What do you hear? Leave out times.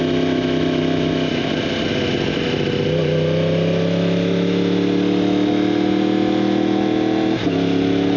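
2015 Yamaha R1M's crossplane inline-four engine through an Akrapovic exhaust, pulling under way with a slowly rising pitch.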